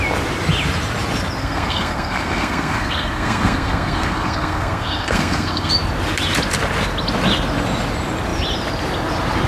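Small birds chirping in short repeated calls, with a few sharp snaps about halfway through as rhubarb stalks are pulled from the plant.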